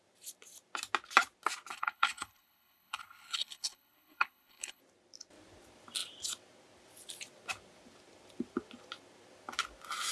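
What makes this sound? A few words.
dough scraping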